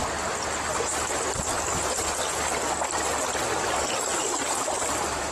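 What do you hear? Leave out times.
River current running steadily.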